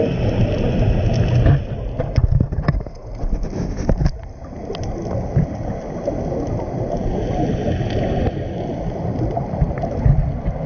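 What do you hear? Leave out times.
Underwater noise picked up by a submerged camera: a steady low rumble and gurgling of water around the housing.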